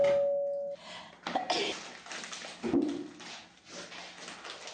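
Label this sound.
chime, knife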